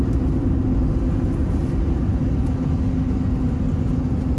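Car cabin road noise while driving: a steady low rumble of tyres and engine with a constant low hum.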